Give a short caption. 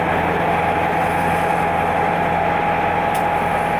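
Norfolk Southern diesel locomotives running as they roll slowly past, a steady engine drone with a held hum.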